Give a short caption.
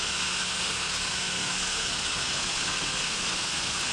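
Honda Freeway 250 scooter's engine running while riding, under a steady rush of wind on the onboard microphone.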